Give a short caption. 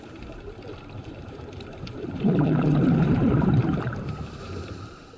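Scuba regulator exhaust bubbles heard underwater.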